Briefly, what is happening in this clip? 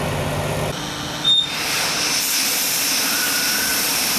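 Iveco X-Way tipper truck's diesel engine running steadily at idle or low revs across several cut shots.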